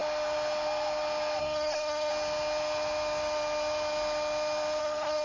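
Football commentator's drawn-out goal cry, 'Gooool', held on one unbroken high note.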